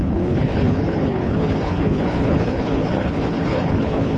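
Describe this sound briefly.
Limited late model dirt race car's V8 engine heard from inside the cockpit at racing speed, its pitch rising and falling again and again as the driver accelerates and lifts.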